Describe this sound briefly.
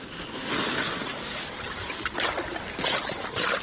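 Pond water splashing and sloshing as someone wades through it.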